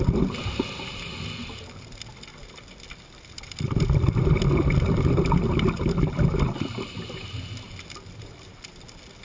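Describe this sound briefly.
Scuba diver breathing through a regulator underwater. Each breath is a short hiss on the inhale.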